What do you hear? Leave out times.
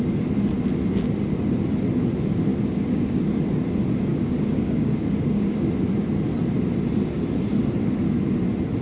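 Steady low rumble in the cabin of a Boeing 777-300ER on the ground, its GE90 engines running at taxi power, with a few faint clicks.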